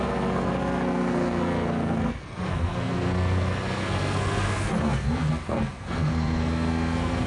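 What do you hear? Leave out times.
Straight-piped Cummins diesel truck engine running under load, heard from inside the cab.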